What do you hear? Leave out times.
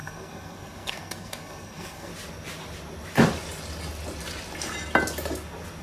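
A frying pan being handled on a gas stove.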